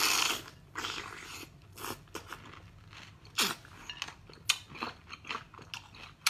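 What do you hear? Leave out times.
Close-up mouth sounds of biting into and chewing peeled green citrus fruit.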